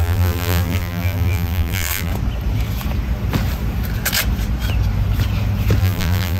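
Shoes scuffing on a dirt track as a person steps about and slips their shoes off, with two short sharp scuffs about two seconds apart over a low steady outdoor rumble.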